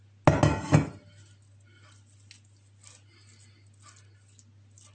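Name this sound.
dishes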